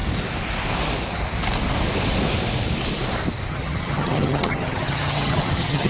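Wind buffeting the microphone of a moving action camera: a loud, uneven rumble.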